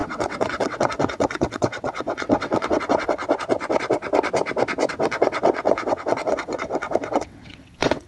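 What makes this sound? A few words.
scratchcard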